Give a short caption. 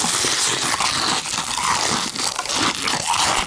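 Close-miked crunching of crispy battered fried chicken being bitten and chewed: dense, irregular crackles of the coating breaking, one after another.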